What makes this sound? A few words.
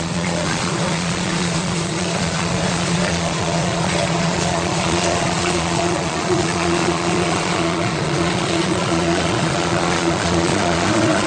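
motorboat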